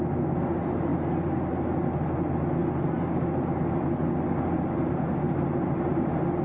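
Steady cabin noise of a Boeing 737-800 in flight at high altitude: a constant low rumble of airflow and its CFM56-7B turbofan engines, heard from inside the cabin at a window seat.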